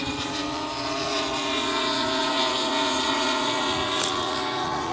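Engine of a large radio-controlled scale warbird flying overhead, a steady droning tone whose pitch eases down slightly over the seconds.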